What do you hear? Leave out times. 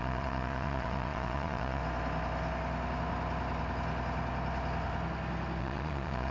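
John Deere 7405 tractor's diesel engine being started with the key: a short beep.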